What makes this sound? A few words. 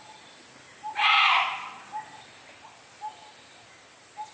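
animal call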